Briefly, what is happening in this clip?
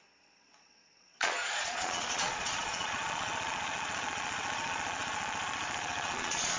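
Brand-new small gasoline engine, fitted with a golf-cart clutch, on its first test run: a short burst of electric-starter cranking.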